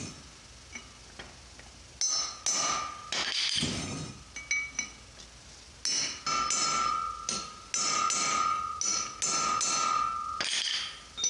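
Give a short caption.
Hammer and drift rapidly striking a steel bearing race inside a Mack semi truck drive-axle wheel hub, knocking the old race out, with sharp metallic ringing.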